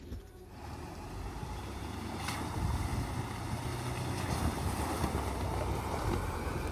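Land Rover Discovery 3 driving slowly through a shallow stream, its engine running low with water splashing around the wheels. The sound builds from about half a second in and cuts off abruptly near the end.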